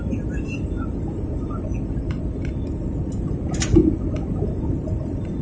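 Steady low rumble of a jet airliner's cabin noise from the engines and airflow on final approach, with faint scattered clicks and a single knock about three and a half seconds in.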